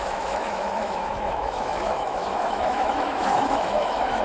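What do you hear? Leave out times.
Electric drive of a 1/10-scale RC Toyota Land Cruiser crawler running with a steady whine as its rubber tyres churn and splash through muddy water.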